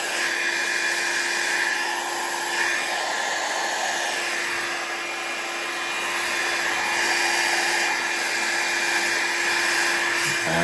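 Revlon 500-watt styling-brush hair dryer running steadily, a constant rush of blown air with a steady hum under it.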